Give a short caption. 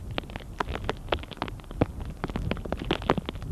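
Strong wind buffeting the microphone in a deep, gusting rumble, with a dense scatter of sharp clicks typical of hailstones striking near the microphone in a hailstorm.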